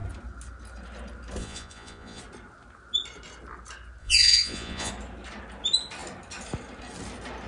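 Budgerigars chirping: a few short high chirps and one louder call about four seconds in, over faint ticking as they peck at seed in the feeder.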